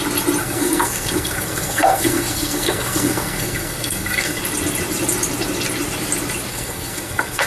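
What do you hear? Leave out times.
Liquid poured from plastic bottles into a plastic cup.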